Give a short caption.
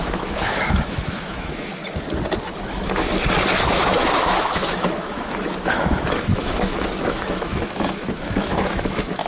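Bike rolling down a rough dirt trail: steady tyre and gravel noise with many small rattles and clicks, and wind buffeting the microphone.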